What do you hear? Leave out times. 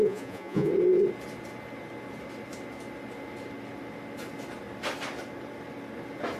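Pigeon cooing.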